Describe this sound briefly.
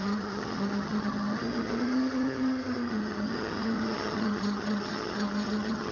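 Electric motors and propellers of a V-tail quadcopter in flight, heard from the camera mounted on the airframe: a loud, steady humming whine.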